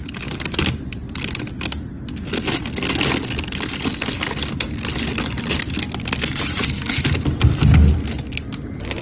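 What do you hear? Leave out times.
Plastic ice-cream wrappers crinkling and rustling as a hand rummages through a full freezer drawer.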